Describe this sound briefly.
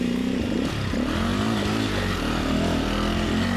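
Enduro motorcycle engine revving hard, its pitch rising and falling over and over under heavy load on a rocky climb.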